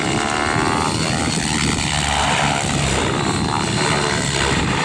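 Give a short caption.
700-size radio-controlled helicopter, converted from nitro to electric, flying aerobatics.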